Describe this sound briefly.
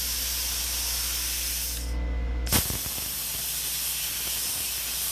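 CNC plasma cutter torch cutting steel plate: a loud, steady hiss.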